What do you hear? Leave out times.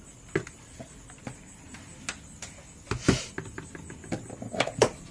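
Handling noise: a few scattered light clicks and knocks.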